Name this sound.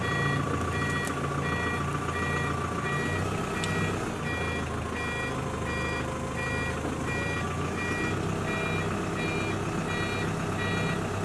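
backup alarm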